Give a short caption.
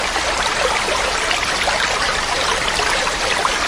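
River water flowing steadily.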